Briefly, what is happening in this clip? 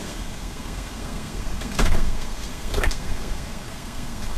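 Handling noises from a plastic QS8 connector and its wire: scattered light clicks and knocks.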